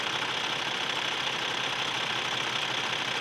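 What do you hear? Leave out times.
Cummins ISX15 inline-six diesel engine idling steadily, heard close up in the open engine bay.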